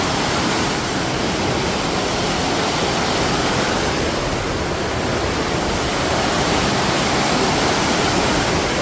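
Whitewater rushing out through the sluice gates of a canal barrage: a loud, steady rush of churning water with no break.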